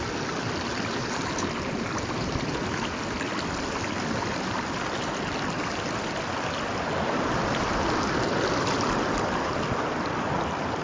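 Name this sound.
river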